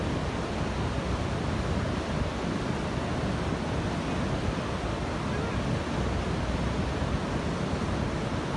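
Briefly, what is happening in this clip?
Steady rushing of river water spilling over a low-head dam spillway and churning in the whitewater below.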